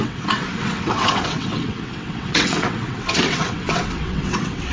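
Light handling noises: a few sharp clicks and soft rustling from hands on the equipment, the loudest clicks about half a second and two and a half seconds in.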